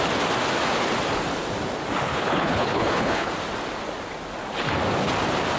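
Small waves washing onto a sandy beach, the surf swelling and fading three times.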